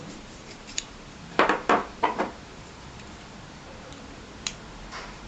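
Small 3D-printed plastic clock parts and a metal pin handled and fitted together by hand: a faint click, then three short scrapes close together about two seconds in, and another light click later, against near silence.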